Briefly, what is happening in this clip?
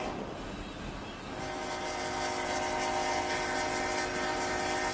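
Diesel locomotive's multi-chime air horn blowing long blasts, a chord of several steady tones, broken by three short pauses.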